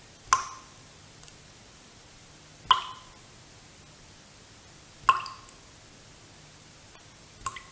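Water drops falling at an even pace, four in all, about two and a half seconds apart, each a sharp plop with a short ring. A faint steady low hum lies underneath.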